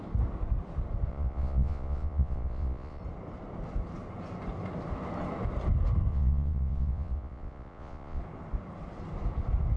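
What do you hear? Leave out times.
Tram running along the track: its wheels rumble on the rails.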